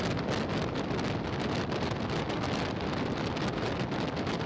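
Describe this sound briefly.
Rushing wind on the microphone of a phone camera mounted on an RC airplane in flight, a steady loud airflow noise.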